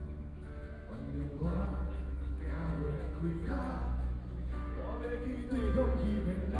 Ketagalan Boulevard, Zhongzheng District, Taipei City - cheering
Rock band, The scene of protests, People cheering, Nearby streets are packed with all the people participating in the protest, The number of people participating in protests over Half a million
Binaural recordings, Sony PCM D100 + Soundman OKM II